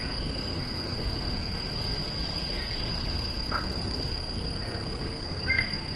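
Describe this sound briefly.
Night-time outdoor field recording: a steady high-pitched drone throughout.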